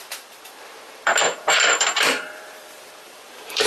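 Steel Morse-taper arbor clinking against the lathe's headstock spindle as it is put into the taper: three sharp metallic clinks about a second in, the last one ringing briefly, and a lighter click near the end.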